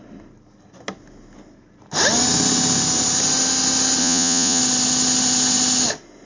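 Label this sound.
cordless drill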